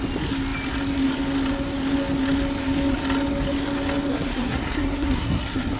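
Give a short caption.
Wind rushing over the microphone of a moving bicycle, with a steady low hum underneath.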